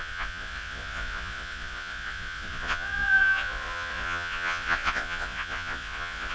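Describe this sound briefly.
Waterfall spray and drops pattering and clicking on the camera housing over a steady rush of falling water.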